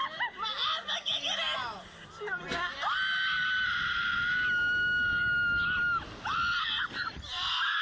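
Women's excited laughing and shrieks on a reverse-bungee slingshot ride, then, about two and a half seconds in, one long high scream held for about three seconds as the ride flings them upward, with a low rush of wind on the microphone. A shorter scream follows near the end.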